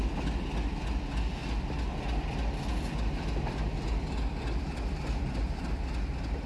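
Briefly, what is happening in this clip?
Freight train of bogie flat wagons rolling past, wheels rumbling and clattering steadily over the rails.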